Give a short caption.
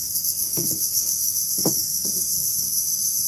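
A small 3 hp two-stroke outboard motor running.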